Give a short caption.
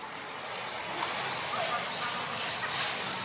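Outdoor wildlife background.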